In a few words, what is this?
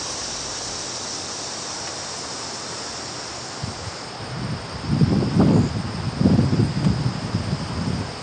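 rifle bolt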